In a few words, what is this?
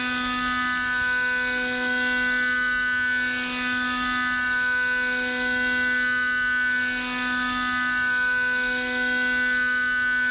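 CNC milling machine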